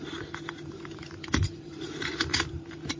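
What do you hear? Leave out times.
Carving knife slicing and paring white pine in short, irregular cuts, with clicks and scrapes of blade and wood and a few longer drawn strokes. A faint steady hum sits underneath.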